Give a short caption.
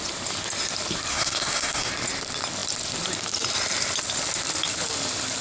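Paste-coated rolled taro-leaf pieces deep-frying in medium-hot vegetable oil in a kadai. The oil gives a steady sizzle with many small crackles as the pieces go in.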